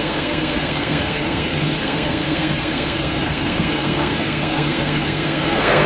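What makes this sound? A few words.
steam locomotive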